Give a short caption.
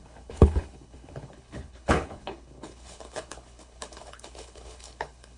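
Unboxing handling noise from a cardboard box and its foam insert.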